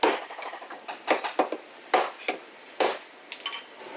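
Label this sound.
car door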